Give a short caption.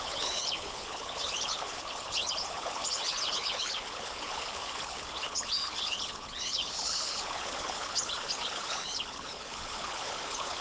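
Birds chirping and singing over the steady rush of running water.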